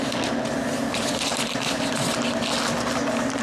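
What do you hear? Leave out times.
Pink butcher paper crinkling and rustling in irregular bursts as gloved hands fold and roll it around a smoked brisket, over a steady low hum.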